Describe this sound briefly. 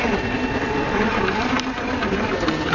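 Traxxas TRX4 RC crawler's electric motor and geared drivetrain whining.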